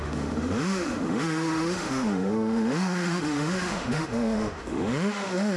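Dirt bike engine revving hard, its pitch surging up and dropping back about once a second as the throttle is opened and closed, then falling away near the end.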